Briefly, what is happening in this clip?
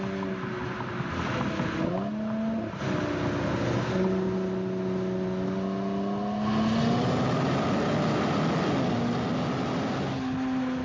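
Stock exhaust of a 2022 Infiniti Q50 Red Sport's 3.0-litre twin-turbo V6, revved while parked.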